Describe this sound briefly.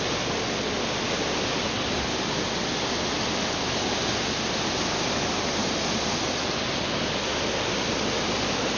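Steady rush of a large waterfall in a Japanese garden, water pouring over a wide stone ledge.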